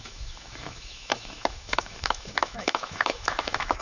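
A quick run of sharp, irregular taps, several a second, starting a little over a second in.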